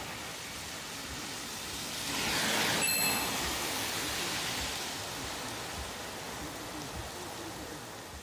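Heavy rain falling, a dense steady hiss. About two and a half seconds in, a whoosh swells up and a short bright chime rings out. The rain then fades away near the end.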